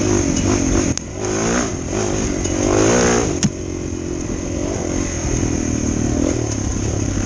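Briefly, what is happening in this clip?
Suzuki DR 400 dual-sport motorcycle's single-cylinder four-stroke engine running under way, its pitch rising and falling with the throttle, and dropping sharply a few times where the throttle is shut or a gear is changed.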